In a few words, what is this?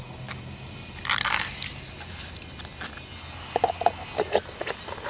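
leaf litter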